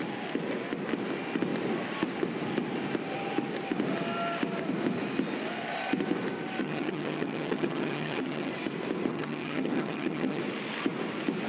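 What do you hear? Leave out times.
Aerial fireworks display: many bangs and pops in quick succession over continuous crackling.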